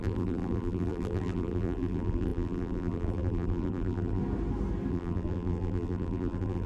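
Doha Metro train running, heard from inside the carriage: a steady low rumble with a constant hum.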